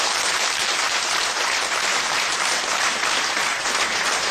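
An audience applauding loudly: a dense, steady round of many hands clapping.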